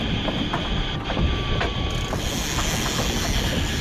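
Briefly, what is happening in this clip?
Boat outboard motor running in forward gear under a steady rumble of wind and water, with scattered knocks and clicks from the fishing reel and rod as line is cranked in.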